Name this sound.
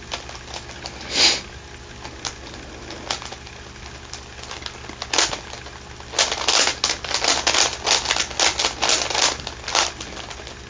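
puzzle cube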